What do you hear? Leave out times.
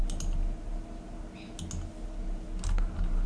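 Computer keyboard keys and mouse buttons clicking in irregular taps, over a faint steady hum.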